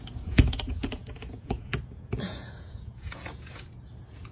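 Clicks and knocks of a plastic RV luggage door being pushed shut and handled, with a few short scrapes; the loudest knock comes about half a second in.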